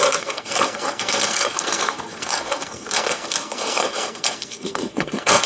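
Nickels clinking against one another and a granite countertop as hands tip them out of a coin roll and spread them, a dense run of quick, irregular metallic clicks.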